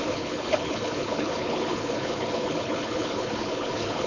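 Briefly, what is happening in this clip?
Steady rushing noise of a multi-burner gas soap cooker running full.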